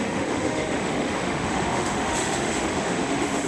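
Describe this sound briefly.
Freight train of autorack cars passing close by.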